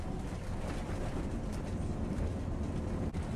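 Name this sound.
bus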